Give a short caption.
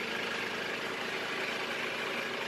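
Renault Trucks T460 tractor unit's diesel engine idling steadily.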